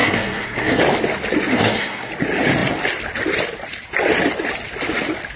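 Muddy floodwater splashing and sloshing in regular surges, a little more than one a second, as something moves through it.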